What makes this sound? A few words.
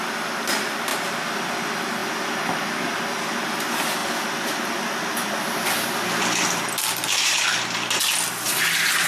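water splashing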